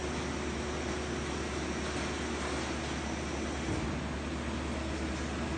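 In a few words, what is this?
car baler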